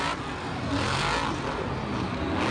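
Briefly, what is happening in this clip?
Monster truck engine revving hard in repeated surges, its pitch climbing and falling with each blip of the throttle.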